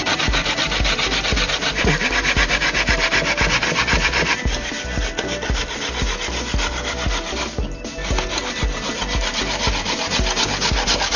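Dry coconut flesh being grated by hand on a metal box grater over an aluminium pot: fast, steady rasping strokes. There are short pauses about seven seconds in and near the end.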